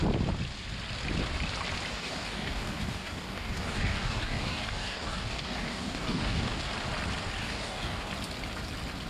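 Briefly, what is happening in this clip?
Heavy hurricane rain pouring onto a flooded yard and street.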